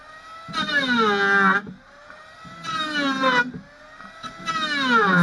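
Electric hand planer cutting a block of old wood in three passes of about a second each. The motor runs steadily between passes, and under each cut it gets louder and its whine drops in pitch as the blade bites.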